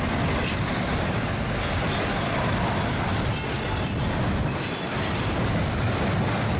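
Double-stack intermodal well cars of a Norfolk Southern freight train rolling past: a steady rumble of steel wheels on rail, with short, faint high-pitched wheel squeals about three and a half and four and a half seconds in.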